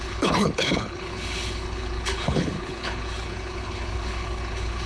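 Steady low mechanical hum with a constant tone under it. Two short loud bursts break in, the first and loudest about half a second in, a smaller one around two and a half seconds.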